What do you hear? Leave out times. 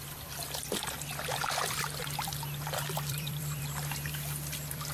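Hands and feet splashing and sloshing in shallow muddy water among grass, in irregular bursts, while feeling for fish by hand.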